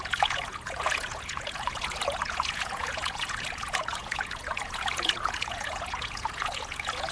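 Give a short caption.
Creek water trickling and babbling in a steady, splashy rush.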